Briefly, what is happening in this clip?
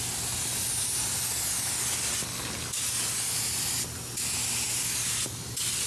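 Gravity-feed paint spray gun spraying.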